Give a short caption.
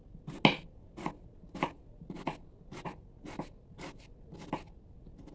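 Kitchen knife dicing potato on a wooden cutting board.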